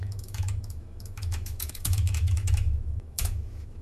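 Typing on a computer keyboard in quick bursts of keystrokes, with one sharper keystroke near the end.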